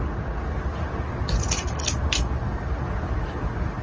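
Cotton fabric rustling as it is handled and folded, with a short cluster of crisp rustles about one and a half seconds in.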